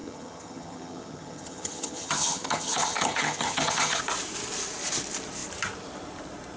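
Handling noise from a stretched canvas being moved and turned on the table: a flurry of clicks and rustles lasting about two seconds, then one more click.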